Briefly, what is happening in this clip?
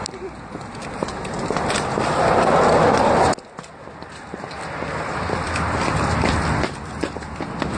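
Rustling, scratchy noise with scattered clicks from a handheld phone's microphone being moved about.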